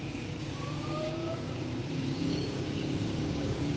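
Road traffic noise: a steady low rumble of passing motor vehicles that swells a little in the second half.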